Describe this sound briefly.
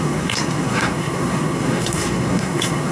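Clear slime being squeezed and folded by hand, giving sharp pops and clicks at irregular intervals, with a steady low hum underneath.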